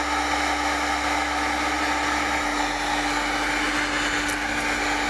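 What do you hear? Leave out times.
Electric heat gun running.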